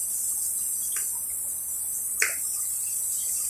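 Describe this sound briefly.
A person eating.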